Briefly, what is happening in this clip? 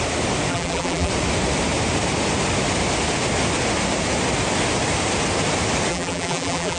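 Fast mountain river rushing over boulders in rapids: a steady, even rush of water.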